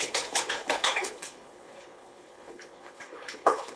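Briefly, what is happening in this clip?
Stirring a thick flour paste in a large stainless steel mixing bowl, beating out the lumps.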